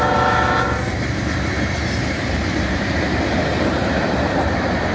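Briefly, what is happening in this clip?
Union Pacific freight train passing.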